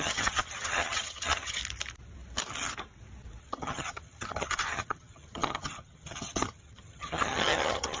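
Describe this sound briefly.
Hands handling plastic-sleeved photocards and packing materials in a cardboard mailer box.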